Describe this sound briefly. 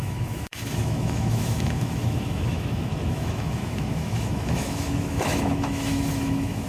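Cabin noise inside an Iveco Daily route minibus on the move: steady engine and road rumble with a faint, steady high whine.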